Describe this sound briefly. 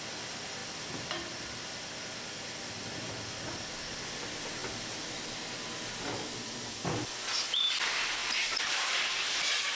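Hand-held hot-water spray wand hissing steadily as it blasts a cast-iron Nissan RB26 engine block clean in a parts cleaner.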